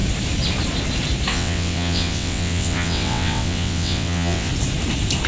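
Steady rain falling on shallow floodwater covering a yard, with short high-pitched sounds scattered through it.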